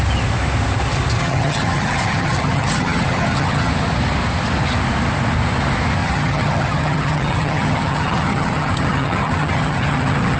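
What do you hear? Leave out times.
Outdoor summer ambience: insects droning steadily at a high pitch over a low, even rumble, with a few light footsteps.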